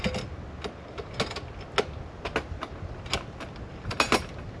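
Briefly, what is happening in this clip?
A string of irregular sharp clicks and knocks as gear on a roof rack is handled from a ladder.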